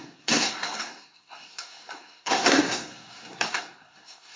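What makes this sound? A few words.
basketball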